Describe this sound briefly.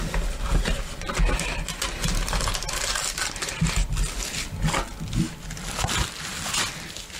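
Plastic shrink wrap and the foil wrapper of a trading-card pack being torn and crinkled by hand, in irregular crackling bursts.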